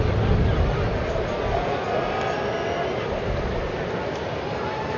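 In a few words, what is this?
stadium crowd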